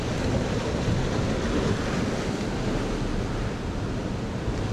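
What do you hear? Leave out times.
Sea surf washing and surging against the rocks of a narrow inlet, with wind buffeting the microphone.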